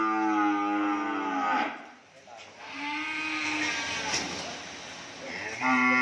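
Cattle mooing: a long, drawn-out moo that tails off just before two seconds in, a shorter, softer one around three seconds in, and another loud moo starting near the end.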